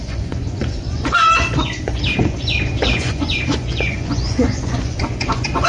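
Chickens clucking: one loud hen call about one and a half seconds in, then a string of short, falling clucks, two or three a second.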